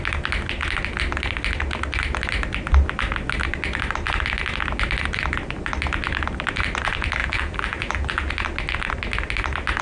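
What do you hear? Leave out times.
Steady, fast typing on an Owlab Spring mechanical keyboard built with an FR4 plate, lubed and filmed Owlab Tungsten linear switches, Durock v2 stabilizers and CannonCaps Hydrangea keycaps.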